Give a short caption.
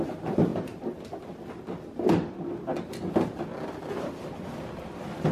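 Inflated latex balloons rubbing, squeaking and bumping together as they are handled, pressed and tied by hand. Several uneven knocks.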